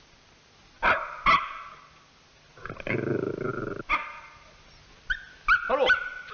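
A dog barking sharply again and again, some of its later calls turning into yelps that fall in pitch.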